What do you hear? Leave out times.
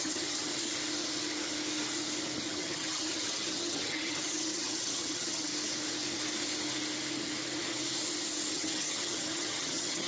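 Champignons sizzling in hot olive oil in a cast iron pan: a steady frying hiss over a steady low hum.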